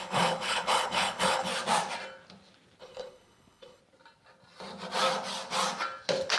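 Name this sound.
hand saw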